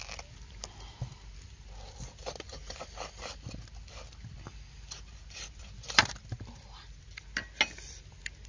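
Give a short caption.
A knife scraping and knocking against a metal wok while cutting through a cooked duck, in scattered clicks and scrapes.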